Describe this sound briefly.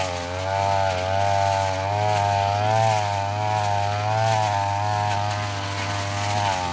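Yasuka backpack brush cutter engine running fast while cutting grass and weeds, its pitch wavering up and down as the load changes, with a few sharp ticks.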